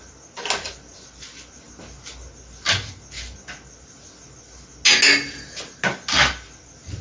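Plastic clothes hangers clacking and clothes rustling as laundry is hung up to dry: a handful of short, scattered clicks and knocks, the loudest near the end.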